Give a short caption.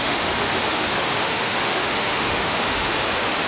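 Loud, steady rush of white water from a rocky mountain stream cascading over boulders below a tall waterfall.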